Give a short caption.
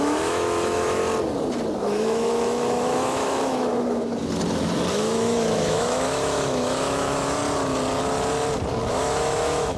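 Supercharged 425-cubic-inch engine of an off-road sand car revving hard under load. Its pitch climbs and falls again and again as the throttle is worked through the dunes.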